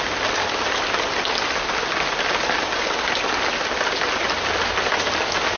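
Heavy rain falling: a steady hiss with a few faint drop ticks, cutting off suddenly near the end.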